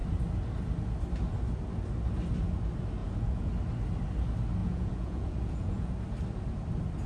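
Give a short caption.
Metro-North commuter train running along the track with a steady low rumble.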